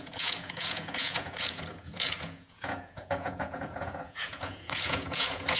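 Ratchet wrench clicking in short back-and-forth strokes, about two a second, with a softer pause midway, tightening the fuel tank's center mounting bolt on a motorcycle.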